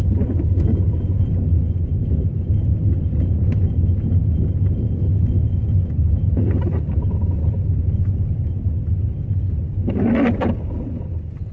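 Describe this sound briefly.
Car driving on wet pavement, heard from inside the cabin.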